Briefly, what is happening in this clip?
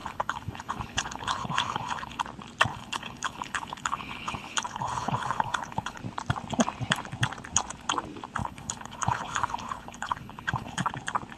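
Small dog eating from a plastic bowl: a fast, steady run of crunching and clicking as it chews and its mouth works against the bowl.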